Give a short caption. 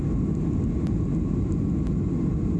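Cabin noise of a Boeing 737-800 on its takeoff roll: its CFM56 jet engines at takeoff power and the runway rumble make a loud, steady, deep roar.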